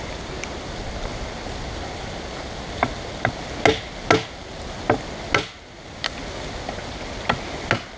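Knife chopping into wood, a series of sharp knocks: six quick strikes, then after a short pause three more.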